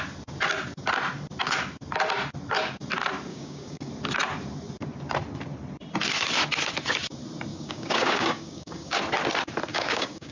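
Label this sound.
plastic packaging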